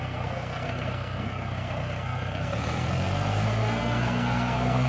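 Tractor's diesel engine labouring as it pulls a trolley heavily loaded with logs. About three seconds in it revs up and grows louder, then holds at the higher pitch under load.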